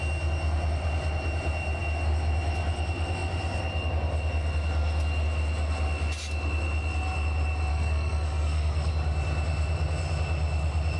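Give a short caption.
Diesel-electric locomotives running light past at close range: a loud, steady low engine rumble with a thin high whine held over it throughout.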